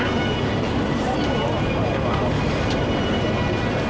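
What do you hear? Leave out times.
Busy outdoor street ambience: indistinct chatter of passers-by over a steady low rumble, with a few faint clicks.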